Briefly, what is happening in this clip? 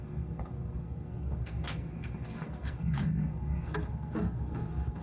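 Handling noise as the magnet-mounted rebar anode is lifted off and drawn out of the steel fuel tank: scattered clicks and scrapes.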